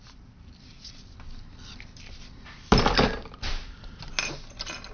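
Air impact wrench housing set down on a wooden workbench with a single thunk about three seconds in, amid quieter clicks and handling of loose metal parts.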